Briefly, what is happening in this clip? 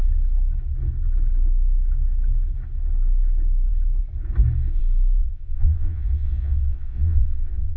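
A steady low rumble aboard a small fishing boat on open water, swelling and easing.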